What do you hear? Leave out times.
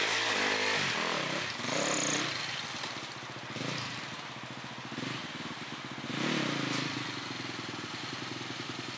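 Off-road dirt bike engines on a trail.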